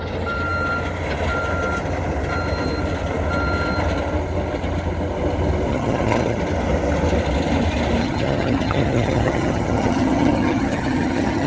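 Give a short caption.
A steady low engine drone cuts off abruptly.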